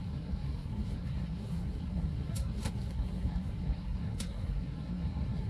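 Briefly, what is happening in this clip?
Steady low rumble and hiss of an airliner's cabin before pushback, with a faint steady hum in it and a few light clicks.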